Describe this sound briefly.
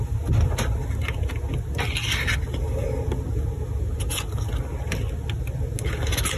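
Paper pages of a CD photo booklet being flipped by hand: faint, scattered rustles and page flicks.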